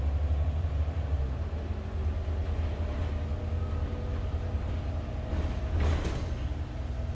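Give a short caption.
Iveco Cursor 8 six-cylinder diesel of an Irisbus Citelis 12 city bus with Voith automatic gearbox, heard from inside the cabin, accelerating hard under kickdown.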